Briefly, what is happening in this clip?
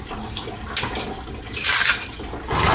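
A plastic washer fluid tank being worked loose in a car's wheel well, scraping and clattering against the bodywork in a series of short bursts, with washer fluid splashing.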